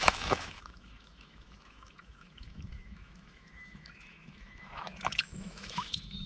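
Footsteps on stones and dry leaves at the edge of a shallow forest stream, then the faint trickle of the stream. From about four and a half seconds in, water splashes and dribbles as a collapsible water pouch is dipped in and filled.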